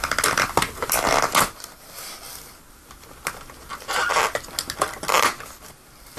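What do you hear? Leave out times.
Packaging being handled while a toy blaster is unboxed: plastic crinkling and tearing, with scattered clicks and knocks.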